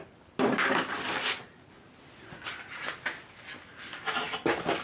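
Cardboard box and plastic packaging being handled and rummaged through as items are taken out of the box. The loudest part is a rustle of about a second, starting about half a second in, followed by scattered smaller rustles and taps.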